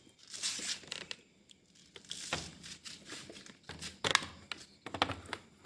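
Irregular rustling and crinkling with light knocks from hands handling wires and plastic connectors in a washing machine's opened control panel, in several uneven bursts.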